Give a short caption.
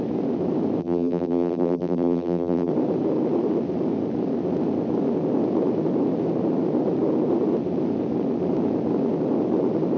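Steady rushing wind noise, a dull, even rumble with no rise or fall, laid on as the sound of a tornado.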